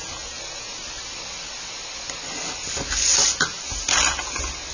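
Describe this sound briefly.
Drawing instruments handled on paper over a desk.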